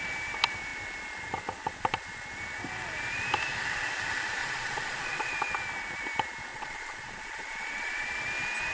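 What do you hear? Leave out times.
Wind rushing over the camera microphone in flight aboard a tandem paraglider.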